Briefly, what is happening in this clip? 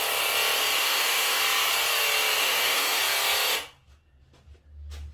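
Graco Ultra cordless handheld airless paint sprayer running steadily while spraying.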